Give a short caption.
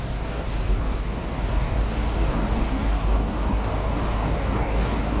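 Road traffic passing on a busy street, cars, vans and trucks, with a steady low rumble.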